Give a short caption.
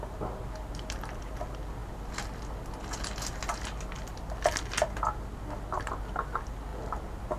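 Hens pecking pellet feed from a stainless steel bowl: irregular sharp taps of beaks on pellets and metal.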